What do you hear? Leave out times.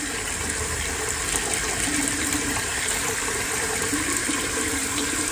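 Tap water running steadily into a bathroom sink.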